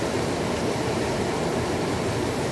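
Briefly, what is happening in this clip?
Mountain river rushing steadily over rocks in white-water rapids.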